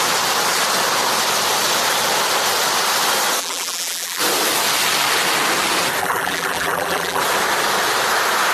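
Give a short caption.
F/A-18-type fighter jet's engines at full power for a catapult launch from the carrier deck: a steady, loud rushing roar.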